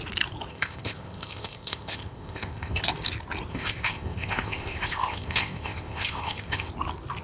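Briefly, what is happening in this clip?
Close-up chewing and eating sounds of a person eating pork kimchi stew with rice: wet mouth clicks and small crunches throughout.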